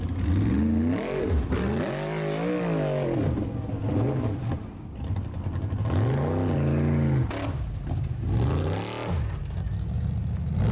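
Formula Offroad buggy's engine revving hard in repeated surges, its pitch rising and falling again and again as the car fights its way up a steep dirt bank.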